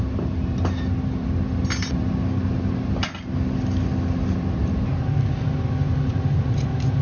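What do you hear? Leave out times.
Moulding sand being rammed into a sectioned metal casting flask: a series of sharp, irregular knocks and taps as the rammer strikes the sand and the flask, over a steady low mechanical hum.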